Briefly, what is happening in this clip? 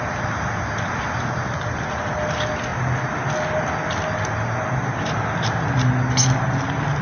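Steady outdoor background rumble with a faint steady hum over it and a few small clicks scattered through.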